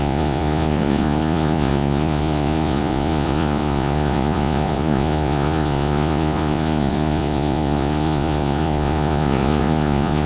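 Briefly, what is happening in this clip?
Superstock racing kart's engine heard from on board at race pace, its pitch climbing along each straight and dipping into each turn, over and over.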